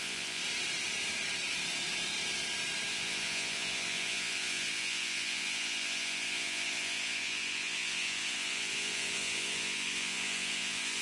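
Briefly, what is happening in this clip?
Large circular saw blade of an automatic gantry cutting machine sawing steadily through a wet slab. It makes a constant loud, high grinding hiss with a few steady hums beneath it.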